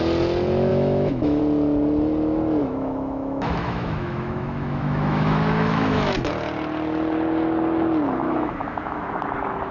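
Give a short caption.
2017 Chevrolet Camaro SS's 6.2-litre LT1 V8 through its stock active exhaust, the valves held open by a pulled fuse.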